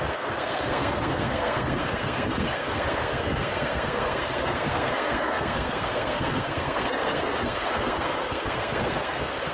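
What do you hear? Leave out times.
Small sea waves washing onto a beach, with wind buffeting the microphone in uneven gusts.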